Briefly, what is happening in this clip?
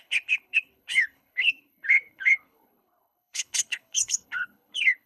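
Male greater green leafbird (cucak ijo) singing loudly in quick bursts of varied chirps, trills and whistles.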